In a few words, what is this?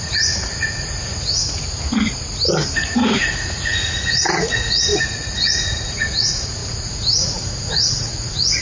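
insects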